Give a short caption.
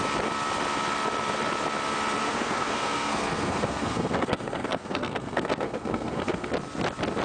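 Motorboat engine running steadily at speed over the rush of the boat's wake, with wind buffeting the microphone.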